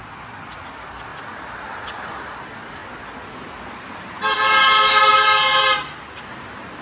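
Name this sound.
car horn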